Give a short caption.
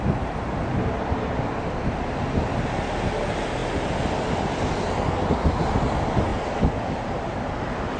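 Wind buffeting the microphone: a steady rushing noise with uneven low rumbles.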